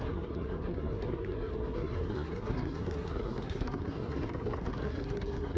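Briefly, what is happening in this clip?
Mountain bike coasting downhill at speed: a steady loud rush of wind and tyre noise with a constant hum running through it, and faint small clicks and rattles from bumps.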